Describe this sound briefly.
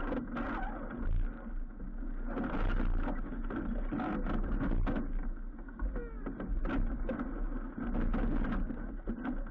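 Continuous rushing noise aboard a racing sailboat under way, with many short clicks and knocks scattered throughout.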